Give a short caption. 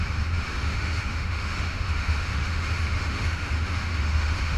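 Motorcycle cruising at a steady speed: an even, low engine drone under a constant rush of wind on the microphone.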